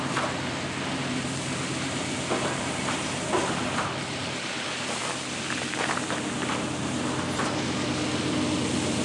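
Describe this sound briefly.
Loaded coal train rolling slowly past, its car wheels clicking over the rails.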